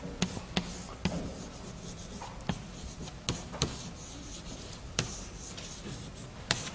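Chalk writing on a blackboard: faint, irregular taps and short scratches as the chalk forms letters.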